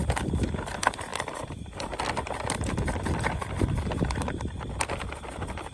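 Plastic zip-top bag crinkling and rustling with irregular clicks as pieces of catfish are shaken and tossed in dry fish-fry breading to coat them.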